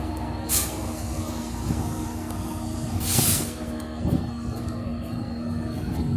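Trinity Railway Express diesel locomotive approaching, its engine running with a steady low hum, and two short air hisses from the brakes, about half a second in and about three seconds in, the second one longer.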